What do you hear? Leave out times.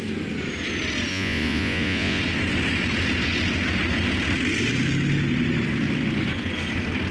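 Leopard 2A6A3 main battle tank's V12 diesel engine running under load as the tank drives through mud.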